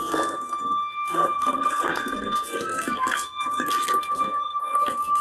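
Tea poured in a thin stream from a small clay teapot into small porcelain cups: a continuous trickle and splash of liquid into the cups. A steady high tone runs alongside it.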